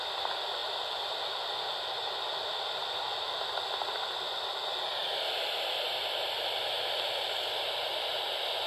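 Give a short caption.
Steady static hiss from a bat detector's speaker.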